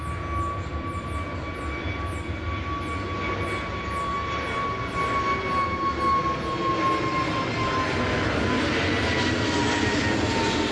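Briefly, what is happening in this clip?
Jet noise from an Airbus A320neo's CFM LEAP-1A turbofans at takeoff power as the jet climbs out overhead.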